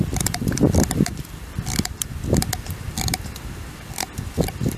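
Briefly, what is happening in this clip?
Knife cutting a notch into a bamboo tube on a wooden stump: a run of irregular sharp clicks and dull knocks as the blade bites and presses into the bamboo.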